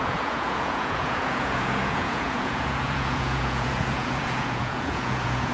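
Steady road traffic noise, with a low, steady engine hum from a vehicle coming in about a second in.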